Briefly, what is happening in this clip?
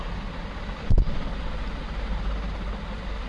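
Steady low rumble and hiss of minced mutton, onions and tomatoes frying in an aluminium pot on a gas stove.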